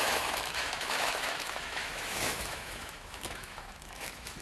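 Dry trail mix of cereal, pretzel sticks and candies being poured from a zip-top plastic bag into a plastic tub: the bag crinkles and the pieces rattle into the container in many small clicks. It is loudest at the start and tapers off.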